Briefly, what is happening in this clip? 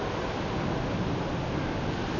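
Indoor waterfall of the Rain Oculus pouring from the skylight bowl into the pool below: a steady, loud rush of falling and splashing water.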